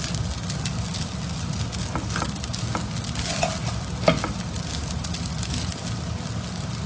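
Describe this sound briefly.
Fried rice sizzling in a non-stick frying pan as it is stirred and turned with a spatula, with a few sharp clicks of the spatula against the pan.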